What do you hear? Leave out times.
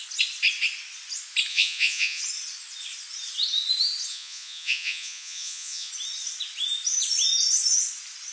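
Forest songbirds singing and calling.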